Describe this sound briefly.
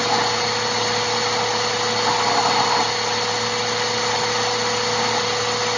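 Vacuum cleaner running steadily, a constant motor whine over rushing air.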